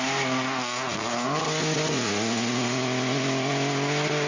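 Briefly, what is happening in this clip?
Rally car engine at full throttle, revs climbing and dropping back at each gear change through a run of quick upshifts.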